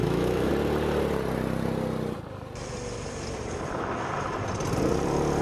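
Small go-kart gas engine in a Power Wheels Mustang revving hard as it spins the rear tires in circles on gravel. The engine note dips about halfway through, then climbs again.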